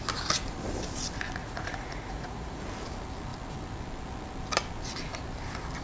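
Stiff card flaps of a lift-the-flap book being opened and folded back, with soft paper rustles and a few light taps. A sharper pair of flicks comes near the end.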